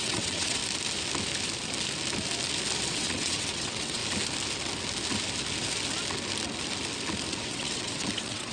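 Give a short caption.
Heavy rain falling on a moving car's roof and windscreen, heard from inside the cabin as a steady wash of noise along with tyre noise on the wet road.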